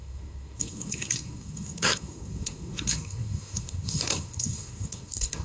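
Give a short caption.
Dry twigs and straw rustling and crackling as a kindling fire is fed in a clay stove.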